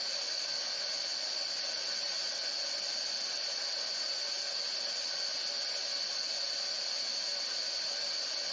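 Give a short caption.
Steady high-pitched hiss of pressurised CO2 escaping at a rocket engine's cold-flow test stand, unbroken and unchanging, with the tank held at about 32 bar.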